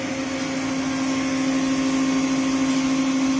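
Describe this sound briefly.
Cosmos 4-axis vertical machining centre milling the helical flight of a metal extruder screw turned on its fourth-axis chuck, under flood coolant: a steady machining hum with coolant spray hiss.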